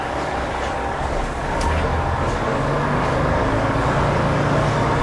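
Diesel engine of a KTR8000 'Tango no Umi' railcar, heard from inside the cabin: a low drone that grows louder about two seconds in and settles into a steady hum as the train starts to move off.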